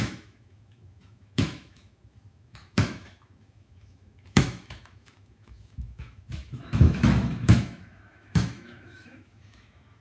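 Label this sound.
ball bounce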